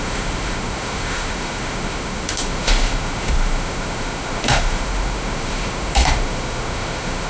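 Computer keyboard keys and mouse buttons clicking a few times, four or five separate clicks spaced a second or more apart, over a faint steady hum.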